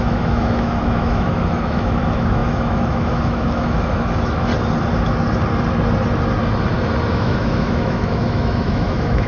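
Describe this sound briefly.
Steady low machinery drone with a constant hum that does not change.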